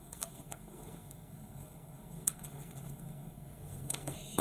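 Handmade paper stickers and cut-outs being handled: a few light, sharp paper clicks and taps, then a short paper rustle about three and a half seconds in.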